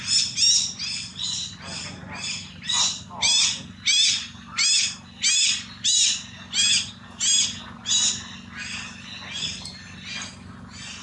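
An animal call in a long series: a bright pitched note repeated about twice a second, growing louder to a peak around the middle and then fading as the notes slow down.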